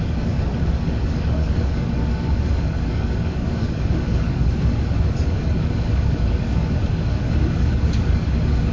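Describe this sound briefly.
Steady engine and road rumble inside the cabin of an intercity coach bus on the move.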